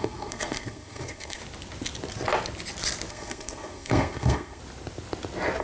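Light rustling and clicking of hands handling wire, a soldering iron and a reel of solder, with two sharp knocks close together about four seconds in as the solder reel is set down on the wooden baseboard.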